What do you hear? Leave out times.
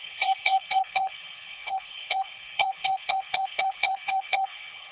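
Quansheng UV-K5 handheld radios sounding Morse code (CW) through their speakers over steady receiver hiss. There are two runs of keyed dit-dah beeps.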